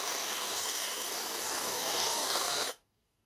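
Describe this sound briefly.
Aerosol can of whipped cream spraying.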